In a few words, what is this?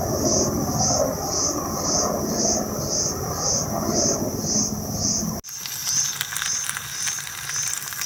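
insect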